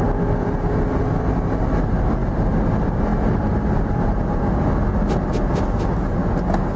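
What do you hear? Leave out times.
Turbocharged 2.0-litre four-cylinder engine of an Opel Insignia Country Tourer heard from inside the cabin, held at steady revs at standstill.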